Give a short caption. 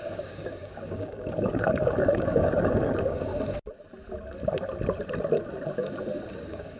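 Scuba diver breathing through a regulator, heard underwater.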